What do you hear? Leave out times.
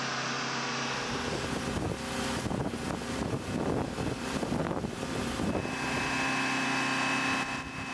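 Flight-line machinery running, changing in blocks: a low rumble.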